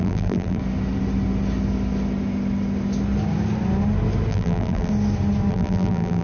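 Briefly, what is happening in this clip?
City bus engine and drivetrain heard from inside the cabin while under way, their pitch rising and falling as the bus speeds up and slows.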